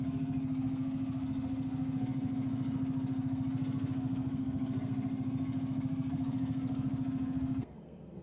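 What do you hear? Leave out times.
Steady, loud machine drone with a fast, even pulse from the arc-welding set.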